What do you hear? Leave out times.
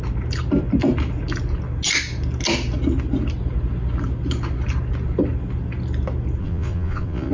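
Close-up chewing and crunching of chips.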